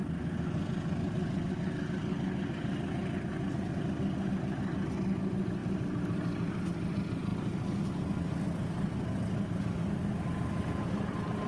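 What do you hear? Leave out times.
Diesel-electric locomotive passing with a train of coal hopper wagons.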